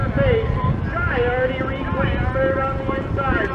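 A race announcer calling the harness race in a fast, unbroken stream over public-address loudspeakers as the field comes around the final turn.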